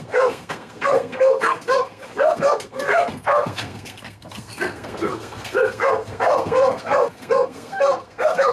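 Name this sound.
dog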